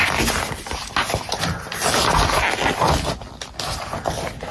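Glossy magazine pages being handled and turned: faint paper rustles and a scattering of light taps.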